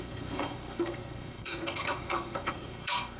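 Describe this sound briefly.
Irregular sharp metallic clicks and clinks of hand tools and metal parts being handled on the engine at a workbench.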